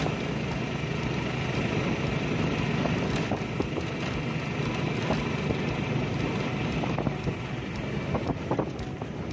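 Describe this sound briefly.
A vehicle's engine running steadily while it drives over a rough gravel road, with wind on the microphone and frequent short knocks and rattles from the bumps.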